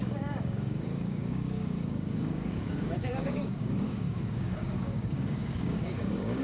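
A motorcycle engine running steadily under way, with brief voices over it.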